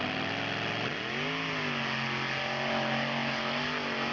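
Mud-racing vehicle's engine at full throttle. The revs climb sharply about a second in and then hold high and steady under a heavy rushing noise.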